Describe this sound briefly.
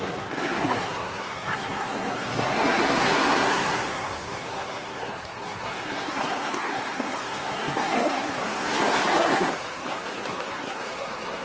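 Small waves washing onto a shallow beach.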